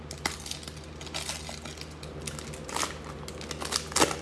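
Plastic trading-card pack wrapper crinkling and crackling as it is torn open and the cards are pulled out, in irregular sharp crackles, the loudest about four seconds in.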